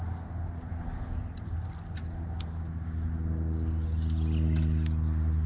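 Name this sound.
boat motor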